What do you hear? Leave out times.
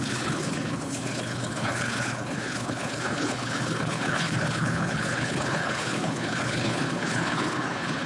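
Diesel locomotive engine running.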